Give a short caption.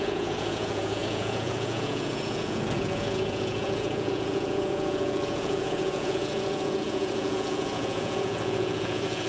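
Victorian Railways T-class and P-class diesel-electric locomotives working under power as they approach, a steady diesel engine drone.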